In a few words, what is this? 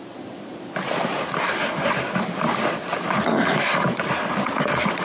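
footsteps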